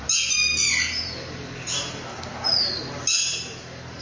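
Birds squawking: several harsh, high calls, some falling in pitch, repeated about four times.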